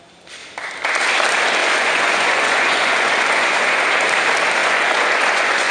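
Audience applauding: a few scattered claps about half a second in, then full steady applause from about a second in.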